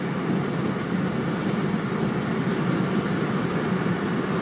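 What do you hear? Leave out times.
Steady road and engine noise inside a Mercedes-Benz car's cabin while driving at freeway speed.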